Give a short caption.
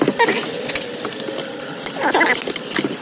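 Scattered light clicks and clinks of a wrench and blower-motor parts being handled on a workbench: about a dozen sharp, irregular taps.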